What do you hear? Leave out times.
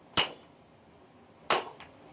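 Sledgehammer striking steel wedges driven into an oak log to split it lengthwise.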